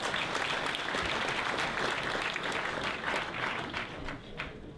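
Audience applauding an introduced speaker, many hands clapping together, dying away near the end.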